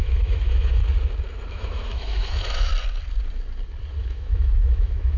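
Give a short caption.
Longboard wheels rolling fast on asphalt under heavy wind rumble on the microphone.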